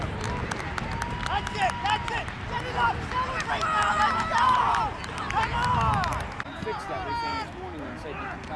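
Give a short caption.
Scattered, mostly indistinct shouts and calls from coaches and spectators along a football sideline, coming in bursts.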